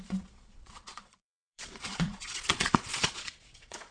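Trading-card packs and cards being handled on a table: short rustles of pack wrappers and light clicks and taps as cards and packs are set down. The sound drops out completely for a moment about one and a half seconds in, then comes back busier.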